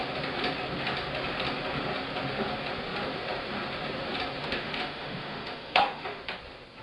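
Hand-cranked kinetic sculpture's mechanism ticking about twice a second as its wings flap, with one sharp louder click about six seconds in. The sound then fades away.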